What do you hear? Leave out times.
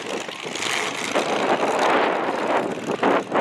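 Several demolition derby cars' engines running and revving in a dirt arena, with repeated sharp bangs of the cars ramming into each other.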